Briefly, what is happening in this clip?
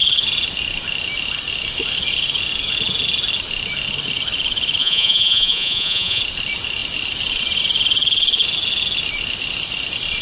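Night insects chirping.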